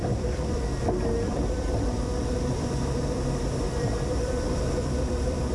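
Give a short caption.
Linde H20 EVO forklift running steadily, its engine and drive giving a constant drone with a steady whining tone over it.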